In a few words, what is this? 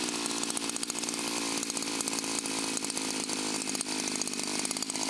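trimmer engine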